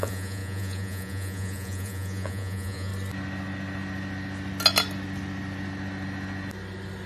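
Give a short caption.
Spoon and hands working in metal cooking pots: scraping and stirring, with a few sharp clinks against the metal, over a steady low hum.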